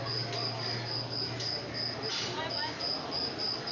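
A cricket chirping steadily, short high chirps about four a second, with one sharp click about halfway through.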